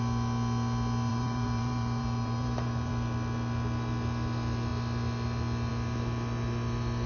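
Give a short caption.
Reciprocating compressor of a 2010 Goodman GSZ13 heat pump humming steadily during a defrost cycle, with the outdoor fan stopped.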